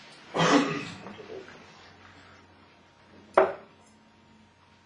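A steel-tip dart strikes a Winmau Blade 4 bristle dartboard about three and a half seconds in: one short, sharp thud. A short burst of room noise comes about half a second in.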